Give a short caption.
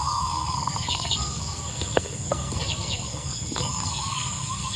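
A rooster crowing a few times over a steady high insect trill, with scattered faint clicks.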